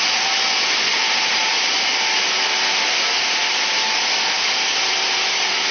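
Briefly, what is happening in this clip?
Optical-fibre drop-cable production machinery running: a steady whirring hiss with a constant high whine.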